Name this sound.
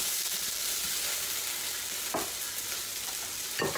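frying pan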